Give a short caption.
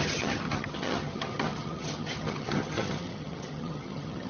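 Cardboard box being torn and crushed by a Bernese Mountain Dog shredding it.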